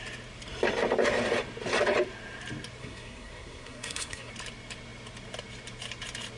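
Small plastic packet rustling and crinkling as it is handled and opened, in two short bursts about half a second in, followed by faint clicks of handling.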